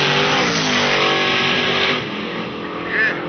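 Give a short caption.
Small-block V8 drag car doing a burnout.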